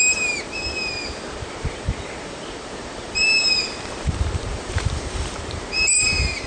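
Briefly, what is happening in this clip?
Long-eared owl chick's begging call.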